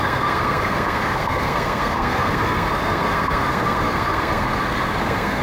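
Small waterfall cascade splashing over rocks: a faint, steady rush of running water.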